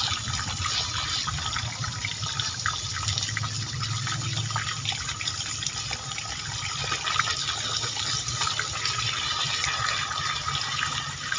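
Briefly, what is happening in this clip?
Water from a garden hose spraying and splashing steadily onto a bonsai's root ball, washing soil out from among the roots.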